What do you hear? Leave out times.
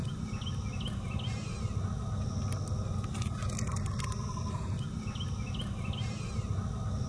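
Dawn woodland birdsong: scattered faint chirps.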